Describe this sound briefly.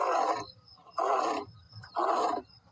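Male lion roaring.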